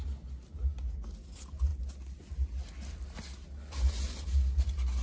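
Rustling and crackling of straw bedding and a foam pad being pushed about by hand, with scattered small crunches over a low, uneven rumble.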